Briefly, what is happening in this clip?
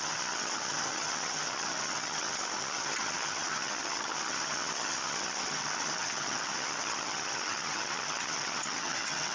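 A steady rushing noise with scattered sharp clicks and light taps of metal tools and wheel parts being handled while a reach truck's load wheel is taken apart.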